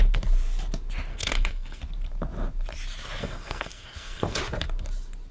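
Pages of a thick 256-page photobook being turned by hand: a sharp paper flick about the start, then scattered soft rustles and taps of paper.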